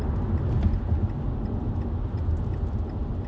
inside Mazda CX-9
Audio track of a Mazda CX-9 driving on the highway recorded from the interior with various turns and bridges.
bridge, automobile, car, drive, mazda, inside, interior, driving